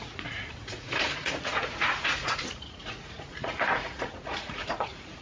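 Sheets of paper rustling as they are handled and moved, in short irregular bursts.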